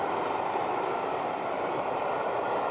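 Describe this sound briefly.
LNER A4 class three-cylinder steam locomotive (No. 4464 Bittern) running through at speed with a train of coaches.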